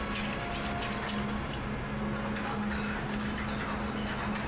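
Scratching the coating off a Go Bananas scratch-off lottery ticket, in faint short scrapes, over a low hum that keeps breaking off and starting again.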